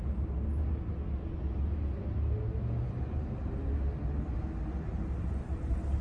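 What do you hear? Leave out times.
Street traffic noise.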